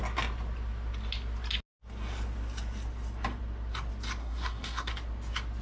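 A metal spoon scraping and clicking against the inside of a stainless steel saucepan, stirring a dry, crumbly mixture in quick, irregular strokes. A steady low hum runs underneath, and the sound cuts out briefly about one and a half seconds in.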